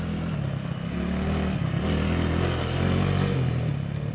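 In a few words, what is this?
motorcycle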